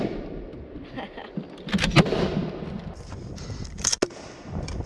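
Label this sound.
cannon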